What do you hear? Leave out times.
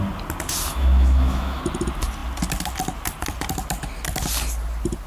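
Computer keyboard typing while code is edited.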